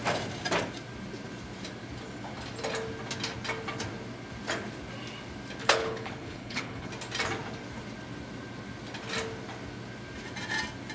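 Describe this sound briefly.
Scattered metal clanks and clinks of steel parts and tools being handled and knocked together, some ringing briefly, over a steady low hum.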